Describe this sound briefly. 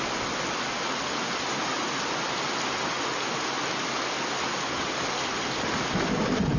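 Steady rain falling throughout.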